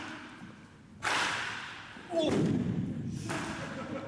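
Sharp cracks of a bat hitting a pitched baseball, ringing in a large indoor hall: one about a second in and another near the end, with a voice calling out in between.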